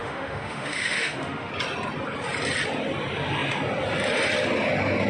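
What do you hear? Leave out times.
Diesel backhoe loader running as its bucket digs a roadside trench, with repeated scraping of metal through soil.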